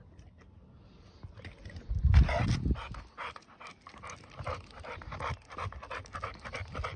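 American Bully dog panting in quick, uneven breaths from about two and a half seconds in. Just before the panting starts there is a brief, louder low rumble.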